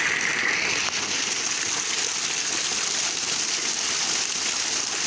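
Water gushing steadily from a running tubewell's outlet pipe and splashing onto the ground.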